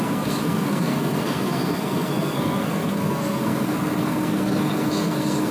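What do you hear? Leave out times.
Steady tyre and road noise heard inside the cabin of a Renault ZOE electric car driving at speed.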